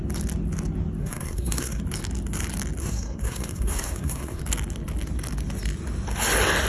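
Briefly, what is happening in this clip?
Dry grains of parboiled Super Fine sella basmati rice falling from a hand onto a pile of rice, a patter of many small clicks and rustles.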